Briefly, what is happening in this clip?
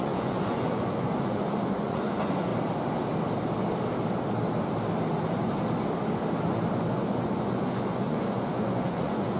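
Steady low rumble of an E257 series trainset hauled by an EF81 electric locomotive, rolling slowly away over the station tracks.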